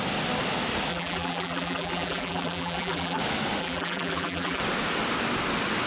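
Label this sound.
waterfall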